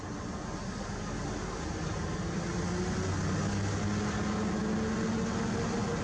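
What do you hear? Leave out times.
Diesel engine of a Mitsubishi Fuso self-loader truck heard from inside the cab while driving, over steady road noise.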